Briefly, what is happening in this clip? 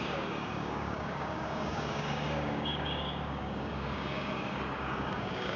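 A motor engine running close by.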